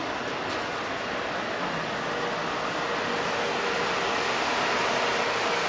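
Intermodal freight train rolling past close by: a steady noise of wheels on rails that grows a little louder toward the end. A faint steady high tone joins in about two seconds in.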